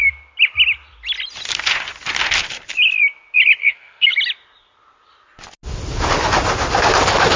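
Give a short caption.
Bird chirps repeated in short phrases, each ending in a falling note, with low thumps beneath.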